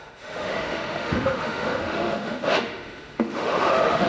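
Steel internal corner trowel scraping along the angle of firm, nearly set plaster under decent pressure, in two long strokes with a short break near the end.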